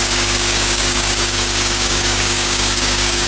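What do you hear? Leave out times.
Cassette deck's background noise, heavily amplified: a steady hiss with a low hum and no clicking, the sign that the 2SC1815 fitted in place of the original 2SC458 transistor has cured the right channel's clicking.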